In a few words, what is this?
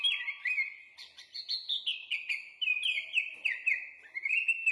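bulbul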